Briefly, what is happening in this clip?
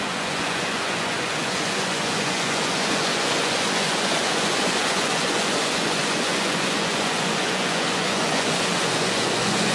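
Steady rush of an overflowing brook pouring floodwater across a road.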